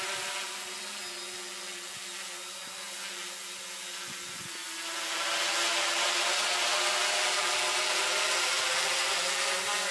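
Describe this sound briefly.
S500 quadcopter's brushless motors and propellers buzzing in flight, a steady whine of several tones that shift slightly in pitch.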